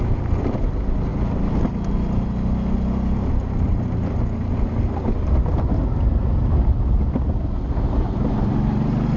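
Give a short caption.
Suzuki V-Strom 650's V-twin engine running under way, its revs rising and falling gently, with wind rushing over the microphone.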